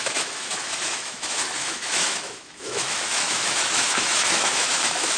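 Plastic wrapping and bubble wrap crinkling and rustling as a packed gift is handled and unwrapped, with a brief lull about halfway through.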